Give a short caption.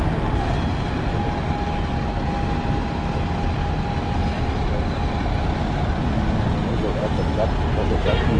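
Busy city street traffic: cars and buses passing with a steady rumble of engines and tyres, with slow rises and falls in engine pitch as vehicles pull away.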